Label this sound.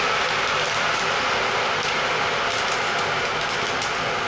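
hiss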